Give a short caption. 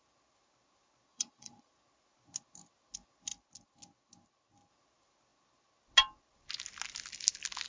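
Close-up handling of lipstick in glass beakers: short crisp strokes of metal tweezers on soft lipstick and small taps on glass.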